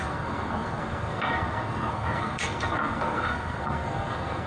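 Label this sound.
wrench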